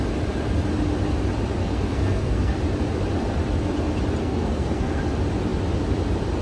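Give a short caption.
Steady ambient rumble and hiss of a large indoor store, with a faint steady hum and no distinct events.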